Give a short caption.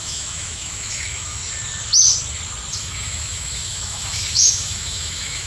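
Natural outdoor ambience: a steady high-pitched insect drone.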